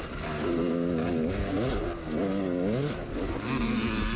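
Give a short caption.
Yamaha YZ250 two-stroke single-cylinder dirt bike engine being ridden on a trail. The revs rise and fall constantly as the throttle is worked.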